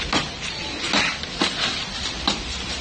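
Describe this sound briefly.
Machete chopping at brush and roots, about six sharp strikes at uneven intervals.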